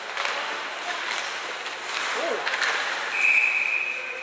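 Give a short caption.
Ice hockey rink crowd noise with a few sharp clacks of sticks and puck, a brief shout.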